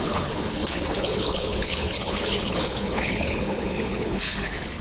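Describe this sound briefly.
Water poured from a clay pot into a metal pan, splashing as it fills the pan.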